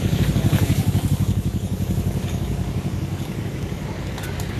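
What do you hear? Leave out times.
A motor vehicle engine, likely a motorcycle, running close by. It dips briefly.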